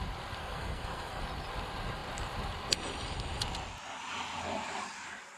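Wind buffeting the microphone of a camera on a moving bicycle, a dense low rumble that drops away to a quieter hiss a little over three and a half seconds in. A couple of sharp clicks come just before the rumble ends.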